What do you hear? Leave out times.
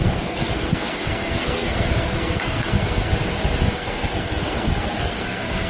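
Small rechargeable desk fan running with a steady electric motor whir and hum, with several pairs of sharp clicks from its push-button switches being pressed.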